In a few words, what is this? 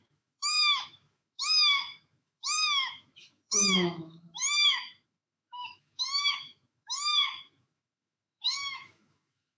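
kitten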